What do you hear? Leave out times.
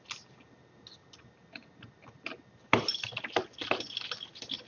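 Light clicks and clattering of small precision screwdrivers against the tablet's plastic back cover as it is handled. A few scattered clicks come first.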